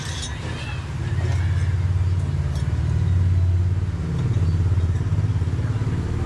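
Honda XR200's single-cylinder four-stroke engine running steadily, getting louder about a second in and dipping briefly midway.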